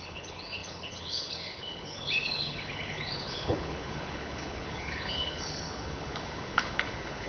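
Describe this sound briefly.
UAZ Buchanka van engine running low as the van creeps along a dirt forest track, slowly growing louder as it comes closer.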